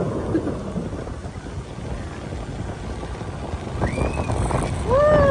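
Wind buffeting a phone's microphone as it rides out of a moving car's open roof, a steady low rumble. A voice lets out a rising-then-falling whoop about four seconds in and a longer falling whoop about a second later.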